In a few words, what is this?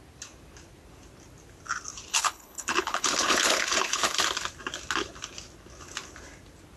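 crisp packet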